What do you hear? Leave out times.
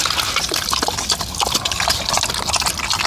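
Goats and sheep bleating, with short high-pitched chirps among the calls.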